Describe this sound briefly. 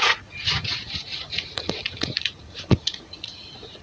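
Handling noise from a phone being moved around a workbench: faint rustling and scraping with several sharp knocks.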